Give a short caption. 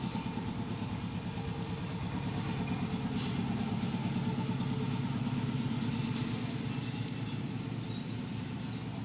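A motor vehicle's engine running steadily.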